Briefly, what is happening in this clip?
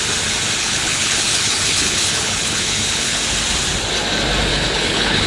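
Jeweller's flex-shaft rotary tool running steadily with a whirring hiss as its handpiece polishes a metal ring.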